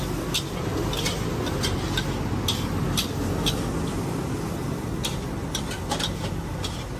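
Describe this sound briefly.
Stir-frying in a steel wok: a metal spatula scrapes and clacks against the wok over a steady sizzle of octopus and vegetables.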